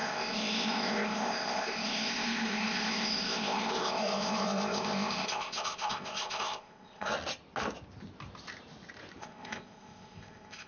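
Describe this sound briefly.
Electric random orbital sander running steadily with a hum.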